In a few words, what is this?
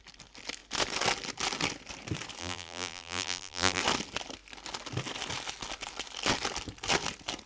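card pack wrapper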